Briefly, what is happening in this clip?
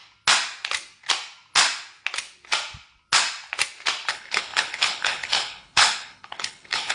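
Manual-cocking, magazine-fed Glock-style gel blaster being cocked and fired over and over.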